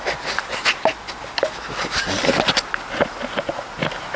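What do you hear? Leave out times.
Handling noise as a multimeter and its test leads are held and moved close to the microphone: scattered clicks and knocks.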